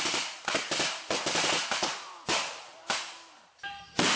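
A rapid string of sharp bangs from staged gunfire and explosion effects, each with a ringing tail. They thin out in the second half to a few single bangs, the loudest near the end.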